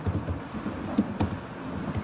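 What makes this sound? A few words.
keyboard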